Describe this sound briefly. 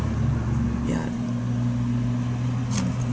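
Steady low hum of an idling vehicle engine heard inside the cab.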